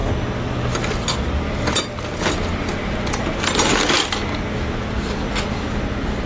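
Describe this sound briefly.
A few sharp metallic clicks and clinks from pliers working small steel T-nails out of a wine barrel's hoops.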